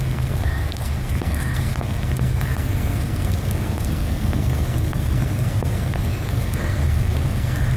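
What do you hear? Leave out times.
Raindrops falling on foliage.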